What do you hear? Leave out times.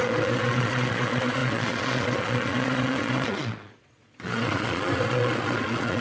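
Hand blender motor running steadily as it purees potato soup in a steel pot.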